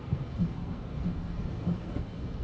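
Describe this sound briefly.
Water lapping and wind noise on a lake, heard from a small boat.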